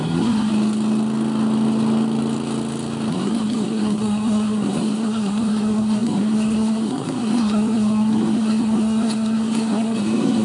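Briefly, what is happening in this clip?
Scag Giant Vac leaf vacuum, powered by an 18 hp Briggs & Stratton Vanguard engine, running steadily and loudly while it sucks leaves up through its 10-inch hose. A steady engine hum sits under the rush of air and leaves.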